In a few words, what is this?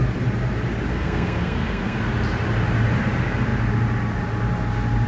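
tone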